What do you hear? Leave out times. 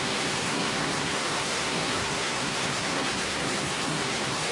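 A heavy hailstorm: hail and rain pelting down on the pool water, the paving and the plants in a loud, unbroken hiss.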